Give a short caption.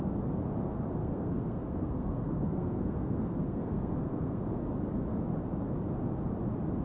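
Steady rushing cabin noise of a jet airliner in flight, a deep even roar of engines and airflow heard from inside the cabin.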